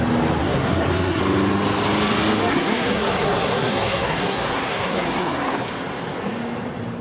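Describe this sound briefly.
Street traffic: a motor vehicle passing.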